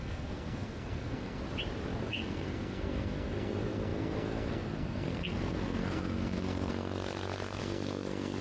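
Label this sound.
traffic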